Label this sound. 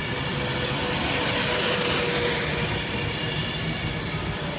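train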